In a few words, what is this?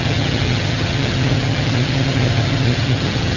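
tractor engine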